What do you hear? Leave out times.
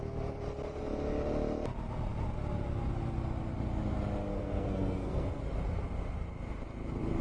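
Bajaj Dominar 400's single-cylinder engine heard from the rider's seat at road speed, its pitch climbing and falling several times as the rider accelerates and shifts.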